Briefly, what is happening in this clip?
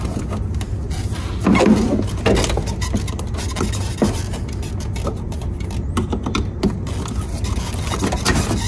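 Irregular sharp plastic clicks and small rattles as wiring harness connectors behind a car's rear bumper cover are pried and unclipped with a hand tool.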